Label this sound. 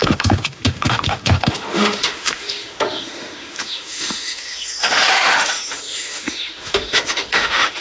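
spoon and bowl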